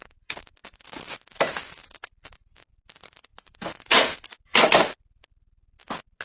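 A few short thumps or knocks in a quiet room, the loudest two about three and a half and four and a half seconds in.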